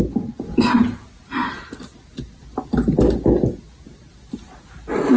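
Flower stems being handled and repositioned in a glass vase of water: leaves rustling, with several light knocks and taps of stems and hands against the glass, and a short rising tone near the end.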